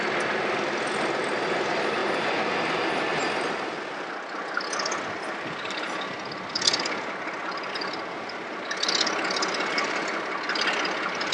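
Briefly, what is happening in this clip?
White Pass & Yukon narrow-gauge diesel locomotive hauling a passenger train, its engine running steadily and growing louder as it approaches.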